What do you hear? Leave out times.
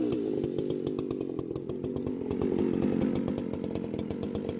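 Husqvarna 181SE two-stroke chainsaw idling with a rapid, even patter.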